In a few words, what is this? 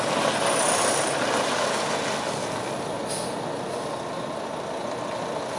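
truck engine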